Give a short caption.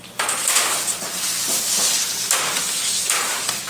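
Bakery production work: several sharp knocks and clatters of metal pans and utensils over a steady machine hum.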